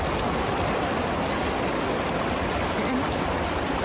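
Shallow, fast river rushing over rocks: a steady, even rush of water.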